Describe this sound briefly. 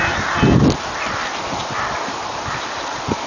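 Hoofbeats of a horse cantering on an arena surface.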